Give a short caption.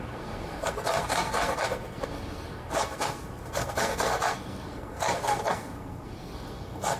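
A lime being zested on a metal box grater, rasping off only the green outer peel: six bursts of quick scraping strokes, several strokes to each burst, with short pauses between.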